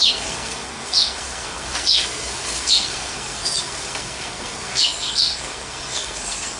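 Eurasian blackbirds calling with a series of short, high chirps, about seven, roughly one a second.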